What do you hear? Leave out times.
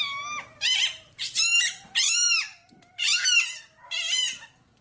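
Newborn Rottweiler puppy crying during tail docking.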